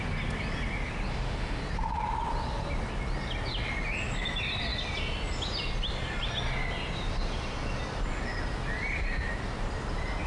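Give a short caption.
Several small songbirds chirping and singing faintly in rapid short phrases over a steady low rumble.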